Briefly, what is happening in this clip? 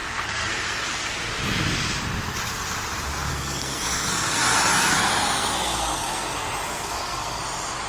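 Road traffic: car tyres hissing on a wet, slushy road.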